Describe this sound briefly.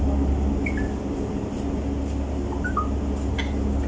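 Alexandrine parakeet giving short whistled calls that fall in pitch, five of them spaced out, the last two the loudest.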